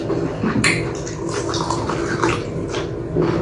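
Two people eating fufu and Ghana light soup with their hands: faint, irregular wet mouth smacks and chewing clicks.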